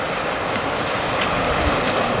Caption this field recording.
The wind, the sea, people coming down to the beach looking at the huge castle on the rock. Very quiet and meditative place. Rec with Tascam DR-05 on the cliff in front of the sea.